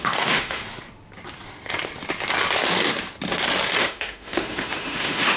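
Gift wrapping paper crinkling and rustling in several bursts as a small wrapped package is opened by hand.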